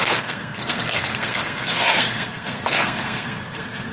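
Thin plastic packaging crinkling and rustling in several short, faint bursts as an item is worked out of it.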